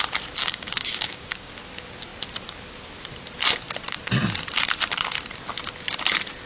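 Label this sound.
foil wrapper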